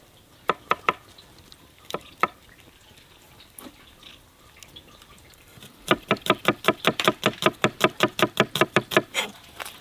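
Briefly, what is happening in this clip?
Knife chopping food on a wooden cutting board: a few separate cuts.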